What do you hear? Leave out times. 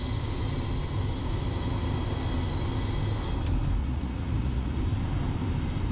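Interior noise of a car being driven, heard inside the cabin: engine and road noise make a steady low rumble.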